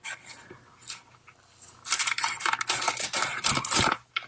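Scissors cutting through a thin plastic foil minifigure bag, the film crinkling and crackling in a quick run of snips that starts about two seconds in and stops just before the end.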